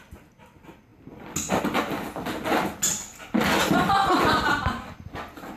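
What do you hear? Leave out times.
Dogs panting and whimpering while playing, their paws scrambling and thudding on carpet as they leap at a swinging toy.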